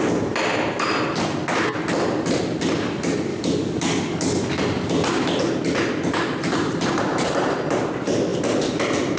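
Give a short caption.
A heavy butcher's blade chopping through bone-in beef ribs on a steel table.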